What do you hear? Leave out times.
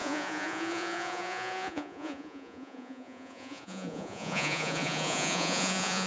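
Porsche 911 rally car's flat-six accelerating hard past, its pitch climbing steadily.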